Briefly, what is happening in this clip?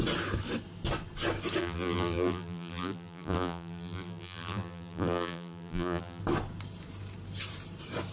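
Wooden spoon stirring flour into a wet yeast mixture in a metal bowl, mixing bread dough: irregular scraping against the bowl with knocks of the spoon on the side, a few louder than the rest.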